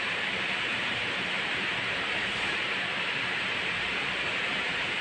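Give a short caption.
Steady airy hiss of an oxygen machine running and feeding a sleeping patient's face mask.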